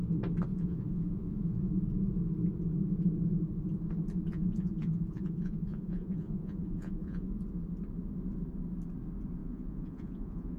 10.14pm on a breezy evening. A fox is munching bones I have put on the wooden deck for him. Owls call and an apple falls hitting the wheelbarrow. A jet flies over.
MixPre 6 II with 2 Sennheiser MKH 8020s